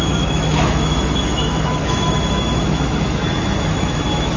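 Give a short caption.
A train moving on the tracks: a steady rumble with thin, high-pitched squealing from the steel wheels on the rails.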